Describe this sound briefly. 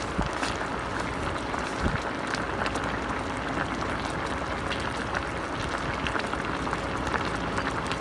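Chicken adobo boiling in a stainless steel pot: a steady bubbling hiss of the simmering sauce, with small scattered pops. A faint steady hum runs underneath.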